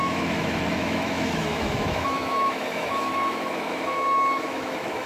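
Bobcat compact track loader's diesel engine running while its backup alarm sounds repeated high beeps, one right at the start and three more in the second half.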